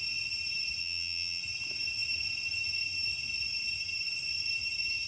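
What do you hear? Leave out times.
Steady, high-pitched insect chorus droning without a break.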